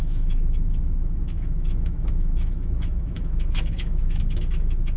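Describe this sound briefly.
DAF truck's diesel engine rumbling low inside the cab as the truck rolls slowly over a rough, potholed gravel lane, with many sharp clicks and rattles scattered through.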